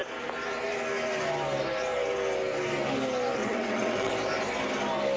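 NASCAR Cup pushrod V8 engine of a Ford Fusion race car at full throttle on its final lap, with a steady engine note that drifts slowly up and down in pitch. The car is stretching its fuel to the finish.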